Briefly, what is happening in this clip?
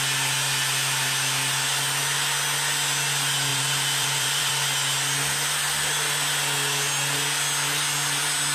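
Electric angle grinder running steadily while grinding the rusty steel of an antique hatchet head, with a constant motor hum under a harsh grinding hiss.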